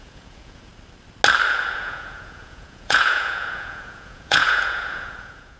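Three shots from a .380 handgun, about a second and a half apart, each sharp crack trailing off in an echo that fades over a second or so.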